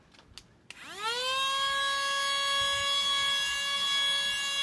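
Cordless handheld mini vacuum cleaner switched on about a second in after a few faint clicks: its small motor spins up with a quickly rising whine, then runs steady with a loud high whine and rushing air.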